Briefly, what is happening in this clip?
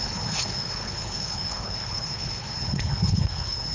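Outdoor ambience under trees.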